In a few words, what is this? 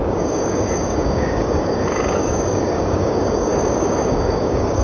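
animal chorus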